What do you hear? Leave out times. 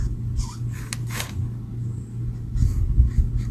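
Marker nib scratching over cardstock in quick, irregular colouring strokes. The marker is running low on ink and needs a refill. A low steady hum sits underneath.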